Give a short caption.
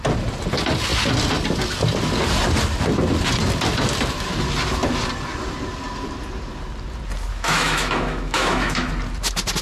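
A car being unloaded from a trailer.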